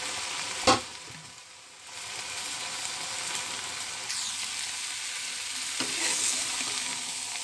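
Flat beans and garlic sizzling in oil in a small iron karahi, with a sharp clank about half a second in as the cover comes off. The sizzle drops for a moment, then builds up again and is loudest in the second half, as a metal spatula stirs the beans.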